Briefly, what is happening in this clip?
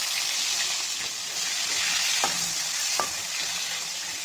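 Tiger prawns sizzling as they fry in hot mustard oil in a wok, with a spatula tapping against the pan now and then as it turns them.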